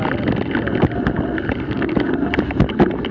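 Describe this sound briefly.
Mountain bike riding down a rough, leaf-covered dirt trail: tyres rolling over the ground, with frequent knocks and rattles from the bike over bumps. Wind rushes on the mounted camera's microphone.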